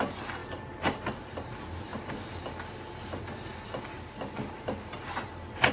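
Black slotted spatula knocking and scraping against a nonstick frying pan as a thepla is turned and pressed while it roasts in oil: sharp knocks at the start, about half a second in and near the end, with lighter taps between.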